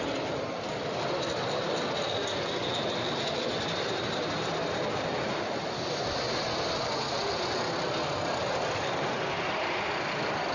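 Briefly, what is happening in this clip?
16mm-scale narrow-gauge model trains running on a garden-railway layout, heard against a steady background din in a busy exhibition hall.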